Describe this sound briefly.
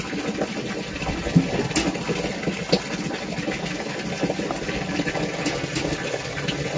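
Water running and splashing, in two edited stretches: a quieter one.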